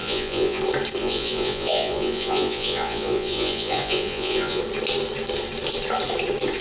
Ametisthorst, Den Haag, Nederland - Running watertab
Recorder with a Philips Voice Tracer DVT7500
Zuid-Holland, Nederland